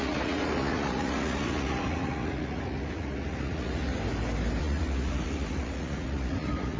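Knife scraping scales off a Deccan mahseer on a wooden board, over a loud, steady low rumble like nearby traffic or machinery.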